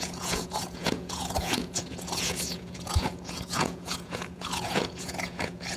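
A person chewing a mouthful of blended ice close to a clip-on microphone: a run of sharp, irregular crunches, about two a second.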